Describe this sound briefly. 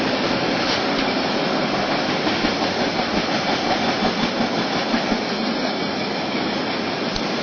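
Container wagons of a long, loaded freight train rolling past: a steady rumble and rattle of wheels on the rails.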